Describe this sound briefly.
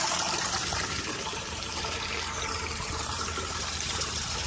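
Steady hiss of running water.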